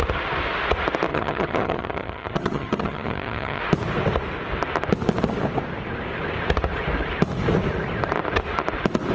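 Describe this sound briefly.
Aerial fireworks display: many shells bursting in quick succession, with continuous crackling between the louder bangs.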